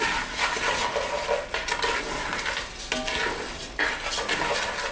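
Arborio rice being stirred in olive oil in a heavy-based saucepan, with a soft sizzle as the rice toasts over low heat until translucent, the first stage of a risotto. A single knock about four seconds in.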